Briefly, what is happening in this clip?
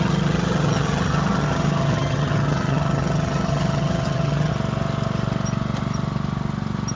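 Riding lawnmower engine running steadily under load while towing a wagon, with a faint high whine that comes and goes.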